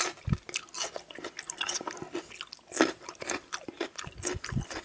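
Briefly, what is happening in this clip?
Close-up crunching and chewing of raw baby carrots and celery sticks, a rapid run of sharp crisp crunches that comes in clusters with short pauses between bites.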